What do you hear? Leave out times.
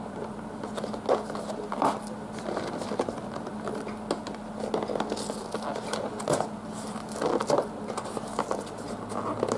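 Cardboard box being pried open at its bottom flap by hand: scattered faint scrapes, taps and short tearing sounds of the card.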